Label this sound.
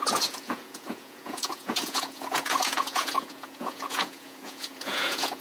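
guinea pig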